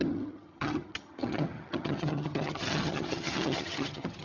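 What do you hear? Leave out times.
Plastic food packaging (clear clamshell trays and bagged produce) crackling and clattering as it is rummaged through and lifted out of a plastic wheelie bin. The handling is almost continuous.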